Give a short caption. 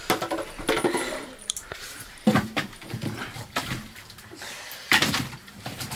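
Metal dishes and utensils being handled in a kitchen: several sharp clinks and clatters, some ringing briefly.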